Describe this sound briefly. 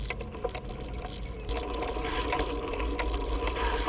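Wind buffeting the microphone and bicycles rattling as they roll over dirt jumps, with several sharp knocks over the bumps.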